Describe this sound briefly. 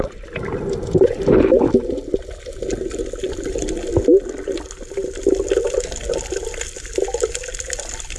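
Muffled water sounds from a camera underwater: gurgling and sloshing with many short clicks and knocks.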